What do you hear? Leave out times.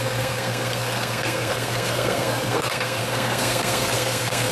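Large aluminium stockpot of broth at a rolling boil, bubbling steadily over a low hum, with short metallic clinks of a mesh strainer against the pot.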